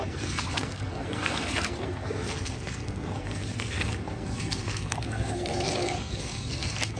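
Rubber boots splashing step after step through shallow floodwater standing in grass.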